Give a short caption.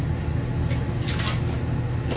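Off-screen rummaging for plastic blaster pieces: a few short rustles.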